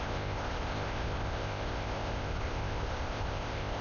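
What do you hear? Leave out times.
Water rushing and splashing steadily along the hull of the WWII landing craft LCI-713 as she moves under way, with a steady low hum underneath.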